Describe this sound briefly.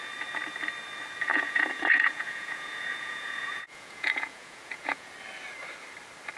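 Sped-up room sound of painting supplies being handled.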